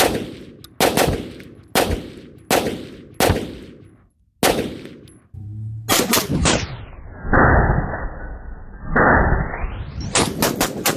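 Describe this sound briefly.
Sig MCX Spear LT 5.56 rifle firing.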